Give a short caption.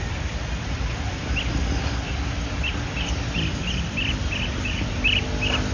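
Evening outdoor ambience.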